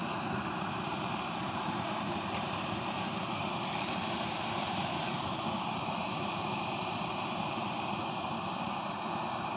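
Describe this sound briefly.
Portable gas canister camping stove burning under a pot, its burner giving a steady hissing roar.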